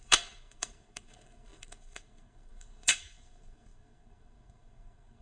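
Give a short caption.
Sharp clacks and clicks of metal tools and parts being handled and set down on a wooden workbench.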